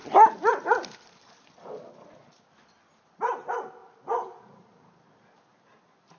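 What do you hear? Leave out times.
Dogs play-fighting, barking in short bursts, often two or three barks in quick succession.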